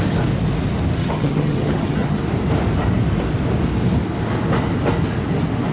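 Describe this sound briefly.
Kintetsu 2430-series and 2610-series electric train pulling into the station, with steady wheel and rail noise as the cars come alongside.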